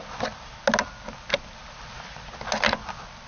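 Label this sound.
air rifle bolt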